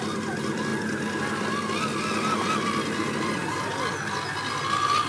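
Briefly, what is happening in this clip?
Electric motor and gears of a 1/10-scale HG P407 RC crawler whining as it drives, the pitch wavering up and down with the throttle.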